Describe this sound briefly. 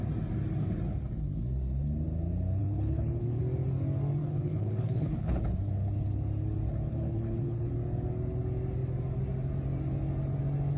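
Citroen C1's remapped 1.0-litre three-cylinder petrol engine accelerating hard from a standstill through the gears in a 0-60 mph run, heard from inside the cabin, its pitch climbing.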